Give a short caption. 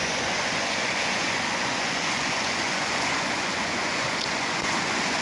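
A creek in flash flood rushing past.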